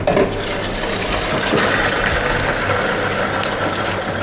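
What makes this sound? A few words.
running water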